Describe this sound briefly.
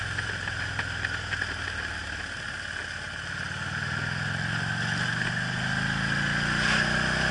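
Harley-Davidson touring motorcycle's V-twin engine running on the move, its note shifting a couple of times.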